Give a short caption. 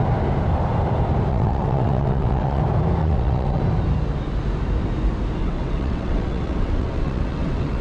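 City street noise under an elevated railway.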